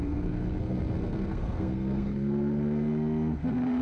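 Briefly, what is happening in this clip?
A remapped KTM 1190 Adventure's V-twin engine revving hard on the throttle as the bike lifts its front wheel into a wheelie. Its note holds high with several brief drops in the throttle.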